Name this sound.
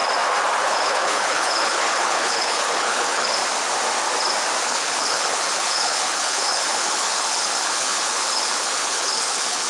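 insect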